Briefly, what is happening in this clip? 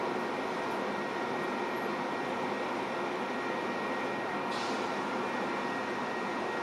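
Steady mechanical drone and hum of a Metra diesel commuter train of bilevel cars at the platform, with several steady tones held throughout and no clatter of wheels over rail joints.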